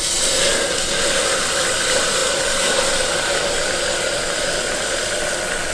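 Liquid nitrogen pouring from a dewar's spout into a glass measuring jug, boiling hard as it hits the warm glass, with a steady hiss.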